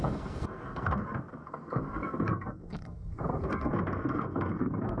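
Open-air wind hiss for a moment, then the muffled sound from a camera in a waterproof housing inside a crab pot under water: a low rumble and water noise with scattered clicks and knocks.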